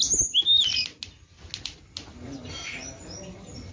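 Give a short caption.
Caged hill blue flycatcher calling.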